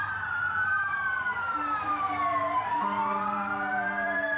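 Several fire truck sirens wailing at once, each slowly rising and falling in pitch out of step with the others. A lower steady horn-like tone sounds twice underneath.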